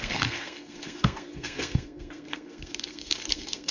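A trading-card pack wrapper being torn open and peeled apart by hand: crinkling plastic wrapper with a few sharp crackles.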